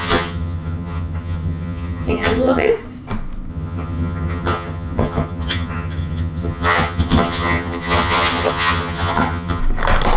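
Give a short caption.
Upper Deck hockey card pack wrappers being torn open and crinkled, with cards shuffled and handled in irregular rustling bursts.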